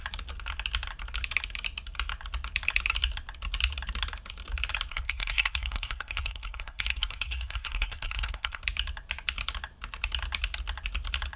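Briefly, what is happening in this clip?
Fast, steady typing at about 110 words a minute on a weighted split mechanical keyboard with tactile knockoff Holy Panda switches and 3D-printed PLA keycaps.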